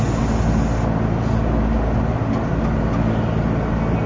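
Tokyo Metro Ginza Line 1000-series train pulling out of the platform, running past the platform screen doors with a steady rumble of wheels and motors. The high hiss drops away about a second in.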